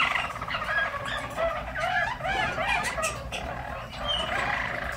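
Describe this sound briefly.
Harz Roller (German Roller) canaries singing.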